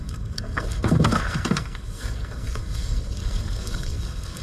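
Water splashing and dripping as a gill net is pulled in by hand, with a cluster of sharper splashes between about one and two seconds in.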